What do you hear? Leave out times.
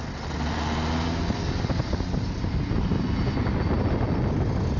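Racing kart engine idling with a steady low note at a standstill.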